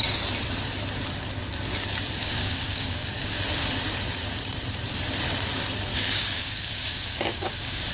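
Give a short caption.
Minced garlic and ginger sizzling in hot oil in a clay pot.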